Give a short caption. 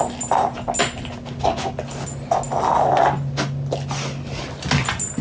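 A large dog's claws clicking on a hardwood floor as it moves about, with short bursts of sniffing as it noses at plastic measuring cups, searching for a hidden treat by scent.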